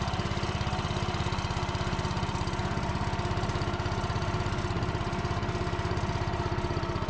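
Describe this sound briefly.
Single-cylinder petrol engine of an MTZ-09N walk-behind tractor running steadily while the tractor drives under its own power.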